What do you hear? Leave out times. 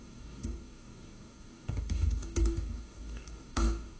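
Typing on a computer keyboard in quick bursts of keystrokes.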